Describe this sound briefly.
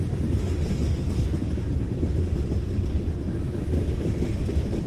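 A mixed freight train of autoracks, covered hoppers and tank cars rolling past at close range: a steady low rumble of steel wheels on rail, with a few faint clicks.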